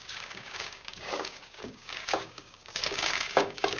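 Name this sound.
paper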